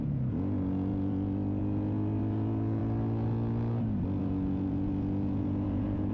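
Honda Benly 125T's parallel-twin four-stroke engine running under way through a pair of cheap scrapyard silencers. It holds a steady note that dips and recovers twice, about half a second in and about three and a half seconds in, as the revs drop and pick up again.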